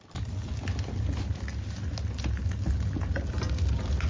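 A kindling and birch-bark fire in a cast-iron wood stove crackling with many irregular sharp snaps as it takes off strongly. Under it a steady low rumble starts suddenly just after the start.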